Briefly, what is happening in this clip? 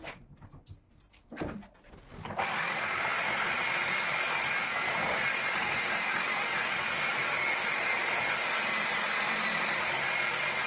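Handheld wet polisher grinding a terrazzo surface.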